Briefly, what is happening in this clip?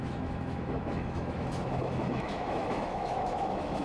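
Diesel railcar on the move, with wheels clicking over rail joints throughout.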